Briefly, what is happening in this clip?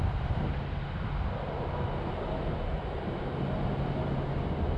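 Steady outdoor rumble of vehicle engines and traffic in a parking lot, mixed with wind buffeting the microphone.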